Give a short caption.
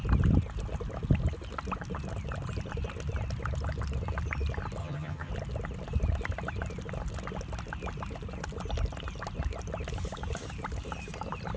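Water trickling and bubbling as a large plastic vacuum chicken waterer fills from the bottom through a hose, with the water level rising inside. It is a steady run of fine splashes and bubbles over a low rumble.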